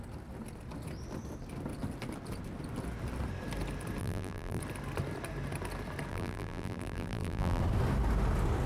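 Street ambience with faint traffic rumble and footsteps on cobbles, plus a brief high squeak about one and a half seconds in. Near the end it suddenly turns louder as a car passes close.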